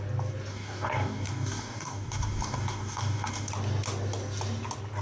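A spoon stirring thick chocolate cake batter in a ceramic bowl, clicking and tapping irregularly against the sides, with one sharper knock about a second in.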